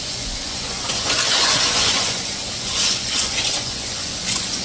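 Crushed corn chips pouring from a crinkly chip bag into a bowl, in a few rustling bursts, the biggest about one and a half seconds in.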